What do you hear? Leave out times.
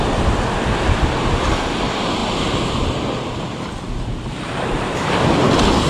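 Ocean surf washing on a beach, with wind buffeting the microphone.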